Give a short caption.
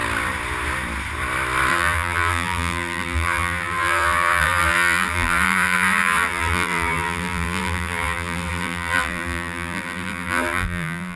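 Kawasaki KX250F motocross bike engine revving up and down as the bike is ridden hard round a dirt track, picked up by a helmet-mounted camera.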